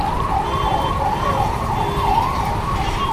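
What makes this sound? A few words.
siren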